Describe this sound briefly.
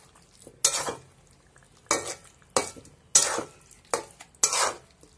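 Flat metal spatula scraping and stirring chicken curry in a metal kadai, mixing in onion paste.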